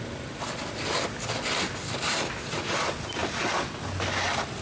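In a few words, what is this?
snow shovel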